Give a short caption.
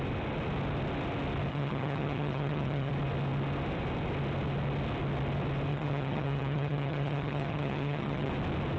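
Motor and propeller of a radio-controlled powered glider running steadily in flight, heard loud from a camera mounted on its nose, as a constant low hum under a rushing noise of airflow.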